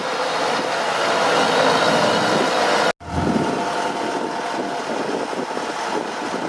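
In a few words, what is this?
combine harvester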